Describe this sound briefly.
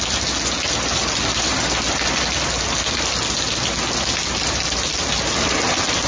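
Heavy rain falling steadily on a pickup truck and a concrete driveway: an even hiss with many small drop impacts.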